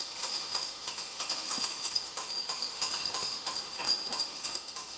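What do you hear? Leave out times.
Automatic vial-labeling machine running: dense, rapid clicking and rattling of small vials rolling along the roller conveyor, over a steady high whine from the drive.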